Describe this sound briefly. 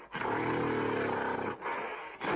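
Gorilla roaring.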